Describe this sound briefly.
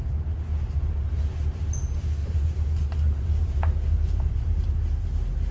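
Steady low rumble running throughout.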